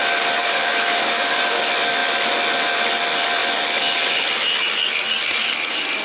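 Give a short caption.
K'nex ball machine's motor and plastic gear train running: a steady whirring whine with a few held tones.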